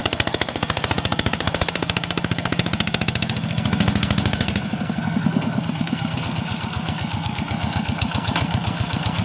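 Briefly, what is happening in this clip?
Single-cylinder diesel engine of a walk-behind two-wheel tractor running loud with a rapid, even exhaust beat while it plows, working under load.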